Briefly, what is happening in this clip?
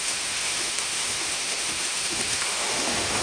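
Steady rain falling, with single drops ticking sharply now and then.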